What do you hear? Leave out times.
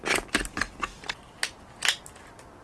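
Clicks and taps of a bit being fitted into the chuck of a cordless drill.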